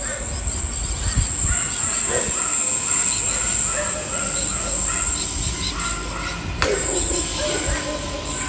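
A Queensland Rail NGR electric train approaching along the track, a low rumble with a steady whine coming in near the end, while birds chirp in short calls over a thin high steady tone.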